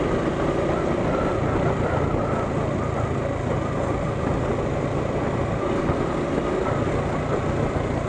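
Motorcycle engine running steadily while riding at low cruising speed, with a haze of wind and road noise over it.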